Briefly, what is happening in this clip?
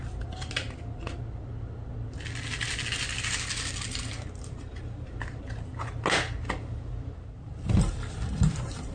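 Clear slime being mixed and pressed by hand, giving many small sticky pops and clicks.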